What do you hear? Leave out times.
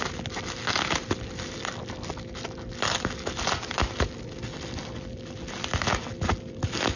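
Plastic bubble wrap crinkling and crackling as hands handle and unwrap it, in irregular sharp crackles.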